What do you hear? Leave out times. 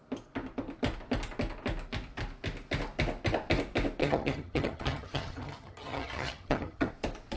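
DeWalt cordless impact driver hammering deck screws into a kitchen backsplash.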